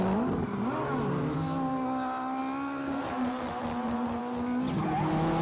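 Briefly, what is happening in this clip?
Ford Fiesta rally car doing donuts on concrete.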